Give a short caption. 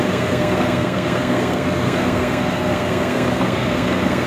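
John Deere 5310 tractor's three-cylinder diesel engine running steadily at speed, heard from on board the tractor.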